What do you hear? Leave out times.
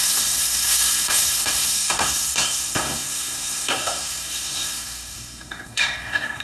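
Onion and beans sizzling in a frying pan as they are stirred with a utensil.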